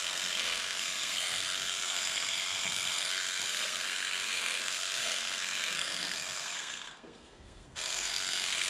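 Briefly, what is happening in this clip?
Electric livestock clippers buzzing steadily as they cut the hair of a cow's tail switch.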